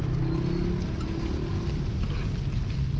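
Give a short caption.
Bột chiên (diced rice-flour cake) frying on a wide flat griddle, sizzling, with a metal spatula scraping and clicking against the pan, over a steady low rumble of street traffic.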